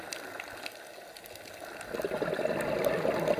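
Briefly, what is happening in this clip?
Scuba diver breathing through a regulator underwater.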